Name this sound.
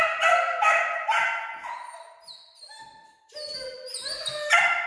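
dog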